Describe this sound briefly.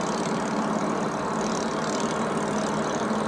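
A car driving along a town road: steady engine and tyre noise, with a higher hiss that swells and fades several times.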